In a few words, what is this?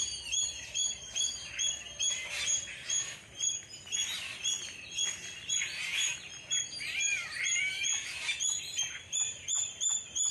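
birds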